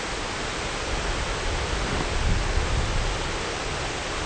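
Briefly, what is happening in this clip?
Steady rushing outdoor ambience in woodland, with no speech.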